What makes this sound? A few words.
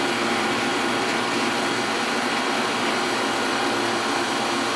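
lathe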